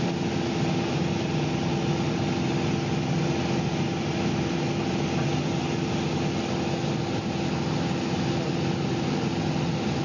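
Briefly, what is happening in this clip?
Piper Warrior's four-cylinder Lycoming engine and propeller droning steadily in flight, heard inside the cabin with rushing air noise, the pitch and level unchanging.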